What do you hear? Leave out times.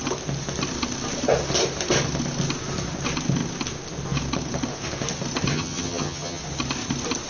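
A ballerina slip-on shoe burning, its flames crackling steadily with scattered small pops and a few louder snaps. A steady low hum runs underneath.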